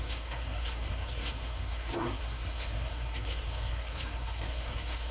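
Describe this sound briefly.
Potatoes being peeled by hand.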